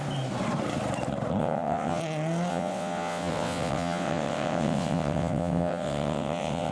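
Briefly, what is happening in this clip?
Rally car engine revving hard.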